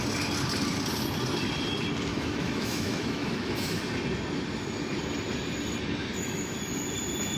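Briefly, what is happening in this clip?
Steel freight wagons rolling and clattering past on the rails.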